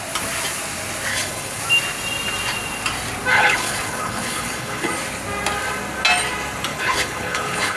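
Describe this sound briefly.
A metal spatula scraping and stirring chopped meat on a large steel griddle tray, with the meat sizzling.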